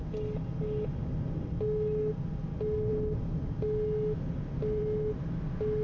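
Telephone busy signal: a single steady mid-pitched tone beeping about once a second, each beep about half a second long. It means the number called is engaged.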